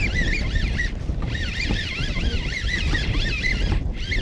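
Strong wind buffeting the microphone over a wavering high-pitched whine, which breaks off briefly about a second in and again near the end.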